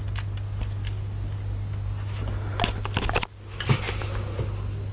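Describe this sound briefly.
Plastic Lego bricks clicking and knocking as the model is handled close to the microphone, over a steady low hum.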